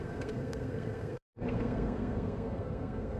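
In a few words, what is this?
electric ratchet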